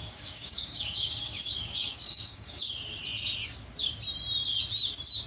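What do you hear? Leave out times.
A flock of small songbirds chirping and twittering nonstop, many calls overlapping, over a faint steady low rumble.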